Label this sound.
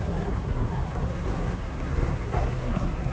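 wind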